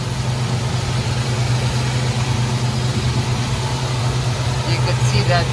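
1967 Chevrolet C10 pickup's V8 engine idling steadily, a low even hum with no change in speed.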